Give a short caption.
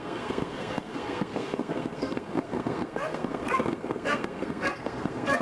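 Distant aerial fireworks going off: a dense, continuous mix of bangs, pops and crackle.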